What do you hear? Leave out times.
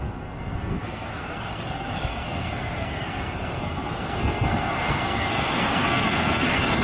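Airbus A320's twin IAE V2500 turbofans on final approach, passing low overhead.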